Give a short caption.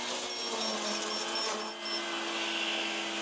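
CAT compact track loader running an Alpha Wolf XP heavy-duty brush cutter, mulching brush and small trees: a steady machine whine that steps down in pitch a few times, with many short sharp cracks of wood being cut.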